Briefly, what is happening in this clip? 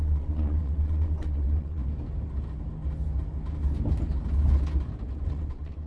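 Inside a moving Setra S 416 UL Business coach: a low, steady engine drone with road noise, and scattered short knocks and rattles throughout.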